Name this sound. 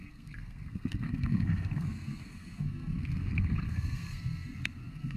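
scuba bubbles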